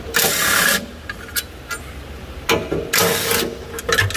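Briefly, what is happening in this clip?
Keyang engine of a Hanil power carrier running at a steady speed.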